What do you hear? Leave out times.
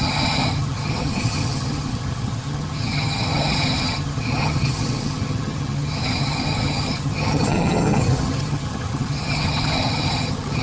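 A sleeping person snoring.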